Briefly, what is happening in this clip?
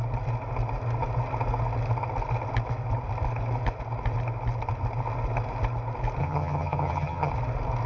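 Steady wind and ride rumble on a handlebar-mounted GoPro Hero 4 as a bicycle rolls along a concrete sidewalk.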